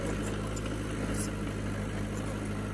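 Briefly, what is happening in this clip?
Heavy diesel engine of earthmoving machinery running steadily at a constant low speed.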